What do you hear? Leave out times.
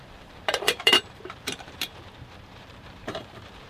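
Sharp clicks and metal clinks of a compact canister camp stove being handled and its pot-support arms unfolded.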